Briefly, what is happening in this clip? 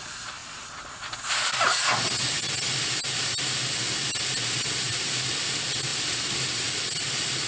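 Air escaping from a 35x12.50 R15 LT truck tire as it is let down.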